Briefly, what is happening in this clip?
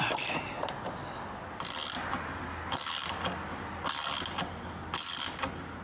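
Hand socket ratchet with an extension and T30 Torx bit, tightening the mounting fastener of a new lift gate support strut.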